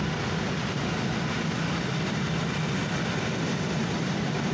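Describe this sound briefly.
A Newag Gama 111Ed electric locomotive passes close by.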